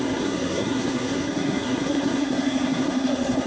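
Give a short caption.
An engine running steadily at an even low pitch, gradually getting louder.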